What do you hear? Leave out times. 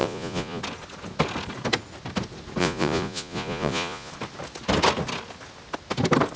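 Scattered knocks, thumps and clatters of junk being set down and shifted around in the bed of a pickup truck.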